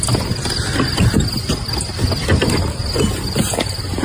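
Several footsteps on a loose gravel and stone trail, irregularly spaced, over a steady high insect chirring.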